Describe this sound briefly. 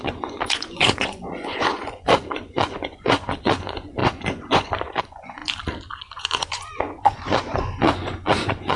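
A person chewing a mouthful of food.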